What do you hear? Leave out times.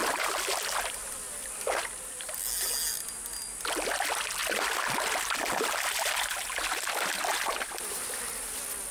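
Water splashing as a hooked brook trout thrashes at the surface near shore while it is reeled in. There is a short burst of splashing.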